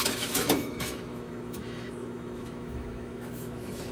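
Sheet-metal clicks and rattles as the perforated chaff tray of a Behmor 1600 coffee roaster is slotted into place under its wire drum, clustered in the first second with one more click near the end, over a steady low hum.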